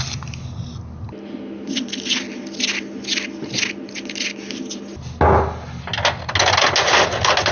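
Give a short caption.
Hand work with thin stainless steel foil and a metal spoon: shears cutting and crinkling the foil, and the spoon scraping and clinking against a glass bottle and cups, in irregular bursts with a few sharp clicks.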